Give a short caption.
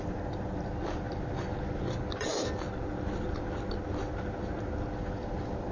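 Someone eating panta bhat with the fingers: chewing, and fingers working water-soaked rice in a ceramic bowl. About six sharp clicks or knocks against the dishes stand out over a steady hum.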